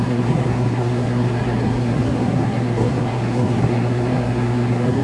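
Steady low machine hum with an even hiss behind it, unchanging throughout.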